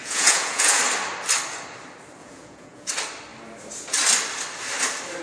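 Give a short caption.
Steel roller chain clinking and rattling as it is pulled by hand through a packing-machine conveyor: irregular metallic clicks.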